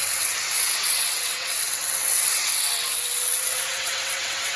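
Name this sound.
angle grinder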